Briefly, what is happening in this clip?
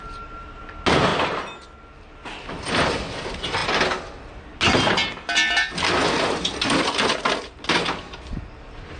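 Scrap steel being thrown and dragged about.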